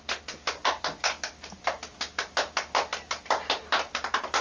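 A few people clapping: quick, uneven hand claps, about seven a second.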